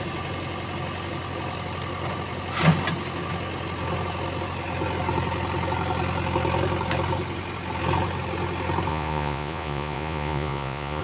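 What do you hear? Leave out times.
JCB backhoe loader's diesel engine running steadily while the backhoe arm digs and dumps soil, with a few sharp knocks.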